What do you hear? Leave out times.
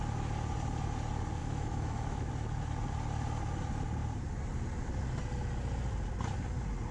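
BMW R 1200 C's air-cooled boxer twin engine running under way while riding, with a steady low rumble.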